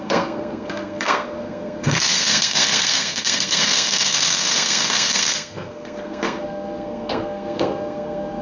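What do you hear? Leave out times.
Metal shop work.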